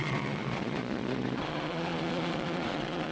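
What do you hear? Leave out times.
Car chase: car engines revving hard, rising in pitch again and again, with tyres squealing and skidding on the turns.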